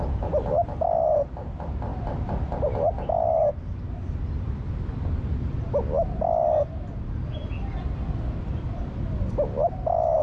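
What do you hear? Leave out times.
Spotted dove (a hen, by the title) cooing in a repeated phrase: a couple of quick short notes.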